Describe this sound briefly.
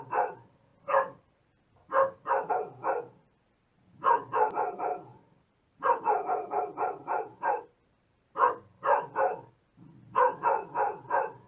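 A dog barking in quick runs of several barks at a time, with short pauses between the runs.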